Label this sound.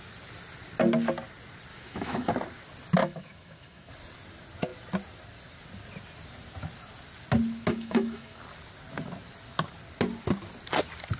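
knocking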